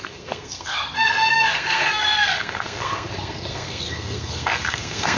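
A rooster crowing once: one long call beginning about half a second in and lasting about a second and a half.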